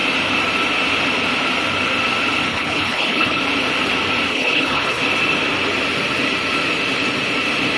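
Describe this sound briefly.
Label die-cutting machine running steadily as the printed label web feeds through its rollers: an even mechanical hum with a constant high whine.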